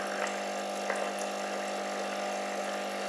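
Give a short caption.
Osaga MK 9502 membrane air pump humming steadily while its airlift sputters with bubbling and scattered pops, the airlift's outlet held under the water.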